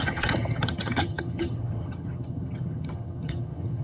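A few faint clicks and taps from a plastic Sprite bottle being handled and its screw cap twisted, in the first second and a half, then near silence.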